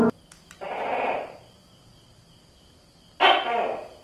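Tokay gecko calling: a faint call about a second in, then a louder one near the end.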